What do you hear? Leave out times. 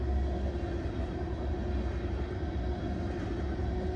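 Freight train tank cars rolling past: a steady loud rumble of steel wheels on the rails with a steady low hum.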